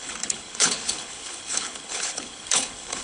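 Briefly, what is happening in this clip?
High-tensile support wire of a maple sap mainline being shaken and worked through an adjuster pulley: scattered sharp metallic clicks and clinks.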